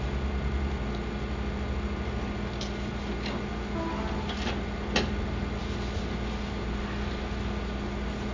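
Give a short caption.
Steady low room hum, with a few light clicks and taps from tools and paper being handled on a worktable.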